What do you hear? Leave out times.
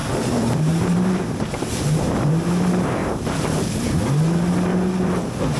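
Jet ski engine running on the water, its pitch rising and falling again and again as the throttle is opened and eased.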